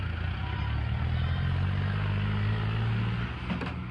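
Tractor's diesel engine running close by, its pitch wavering as it is revved. The engine sound cuts off about four seconds in.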